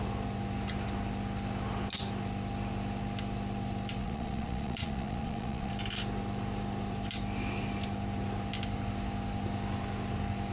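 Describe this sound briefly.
Small sharp clicks and taps of soldering tools and a flux syringe handled over a laptop motherboard during solder rework, a dozen or so scattered through.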